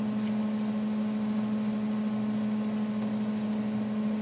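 Steady low electrical hum with a faint hiss underneath.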